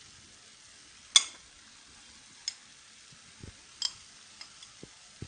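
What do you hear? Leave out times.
A metal kitchen utensil clinking against a plate and a stainless steel sauté pan as chopped herbs are scraped into it.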